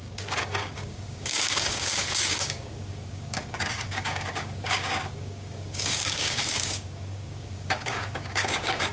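Seed potatoes being handled: a plastic bag rustling in short bursts, loudest about one and a half seconds in and again around six and eight seconds, with soft knocks as potatoes are set into a cardboard egg box. A faint steady low hum runs underneath.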